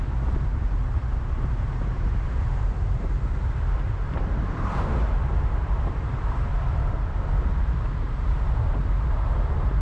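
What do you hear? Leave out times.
Mazda MX-5 Miata's four-cylinder engine heard from the open cockpit with the top down.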